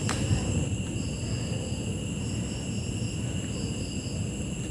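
Crickets trilling in short pulses, over a steady low background hum, with one faint click near the start.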